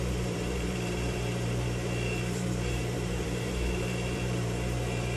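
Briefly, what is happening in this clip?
Steady low electrical hum, unchanging throughout.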